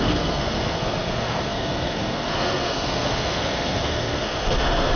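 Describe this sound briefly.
Car engine heard onboard, accelerating through the gears.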